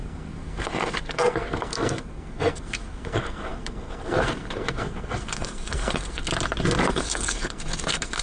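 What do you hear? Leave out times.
Objects being handled at close range: a long run of irregular clicks, taps and scrapes with some rustling and crinkling.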